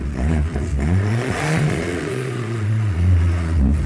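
VW Passat B5 1.8T's turbocharged four-cylinder engine being revved to test the freshly welded exhaust: a couple of short blips, then one rev rising about one and a half seconds in and falling slowly back toward idle.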